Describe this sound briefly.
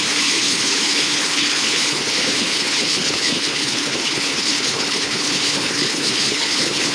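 Tow boat running steadily at speed, its engine giving a constant low hum under the loud rush of the churning wake and wind.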